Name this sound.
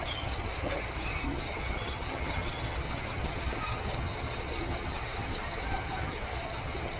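insects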